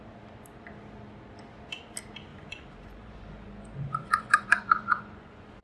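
Small metallic clicks and clinks of rusty lever tumblers in an antique lock being pried loose and lifted out, a few faint ticks and then a quick run of about seven sharp, ringing clinks around three and a half to four and a half seconds in. A short burst of noise follows near the end.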